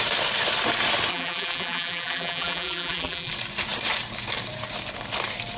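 Aluminium foil crinkling and crackling as a food parcel is folded and rolled up in it by hand. It is busiest in the first half and eases off later, with one sharp click a little past two and a half seconds in.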